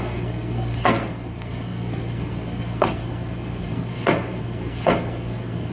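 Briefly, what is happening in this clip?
Chef's knife slicing a raw potato into thin rounds on a plastic cutting board.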